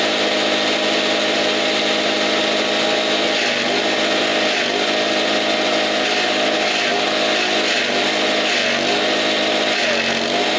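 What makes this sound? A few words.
forage chopper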